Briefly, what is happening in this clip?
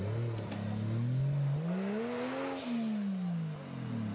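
Off-road 4x4's engine running at a steady speed.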